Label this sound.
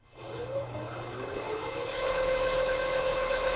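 milling machine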